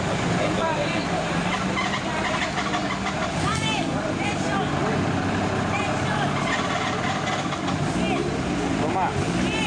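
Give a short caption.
An off-road 4x4 competition truck's engine revving again and again, each burst rising and falling in pitch, as the truck works in a steep muddy gully. About eight surges come in all.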